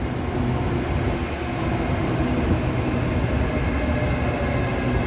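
SRT Red Line electric commuter train running slowly along the platform: a steady low rumble with a faint, steady hum over it.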